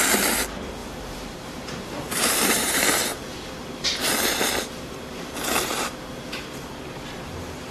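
A person slurping food at the table, four separate slurps of half a second to a second each, the first right at the start and the last about five and a half seconds in.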